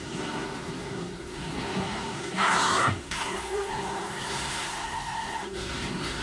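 Carpet-cleaning extractor's vacuum running steadily with a constant hum as the extraction wand is drawn across the carpet. About three seconds in there is a short, loud hiss, and after it a thin higher whistle joins the hum for a couple of seconds.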